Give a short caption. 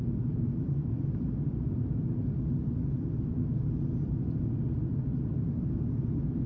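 Steady low rumble inside the cabin of an Airbus A330-900neo climbing after takeoff: its Rolls-Royce Trent 7000 engines at climb power and air rushing past the fuselage.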